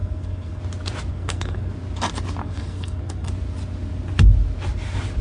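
Trading cards being handled on a table: scattered light clicks and ticks, a soft rustle, and a dull thump about four seconds in.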